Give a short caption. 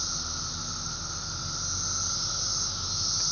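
Chorus of 17-year periodical cicadas: a continuous high buzzing drone that swells and fades, over a steady lower whine.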